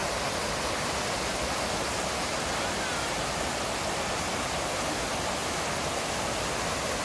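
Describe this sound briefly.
Stream water rushing through and over a line of concrete stepping stones, churning into white water below them: a steady, even rush.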